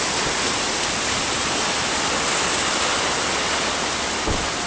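Ocean surf breaking and washing over black lava rocks: a steady, even rush of whitewater. A brief low thump about four and a half seconds in.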